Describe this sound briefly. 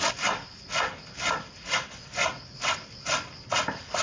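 Insects chirring steadily on one high note.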